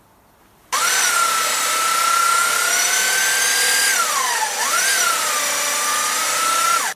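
Terratek corded electric drill running a hole saw through a piece of weathered pine, boring a round hole. The motor whine starts abruptly, sags in pitch for a moment about four and a half seconds in under load, recovers, and stops abruptly near the end.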